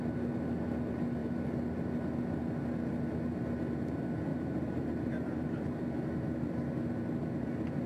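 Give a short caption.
Boeing 737 cabin noise in flight: the turbofan engines and airflow make an even rushing drone with a steady low hum running under it.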